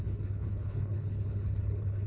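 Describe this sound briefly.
Shimano Plays 3000 electric fishing reel being wound by hand to reel line back in.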